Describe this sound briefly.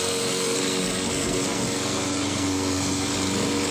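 Red Craftsman walk-behind petrol lawn mower's small engine running steadily at full throttle as it is pushed through tall grass with the bagger on. The engine note wavers slightly now and then under the load of the grass.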